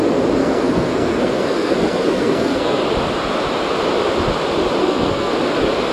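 Ocean surf washing and breaking in a steady rush, with wind buffeting the microphone.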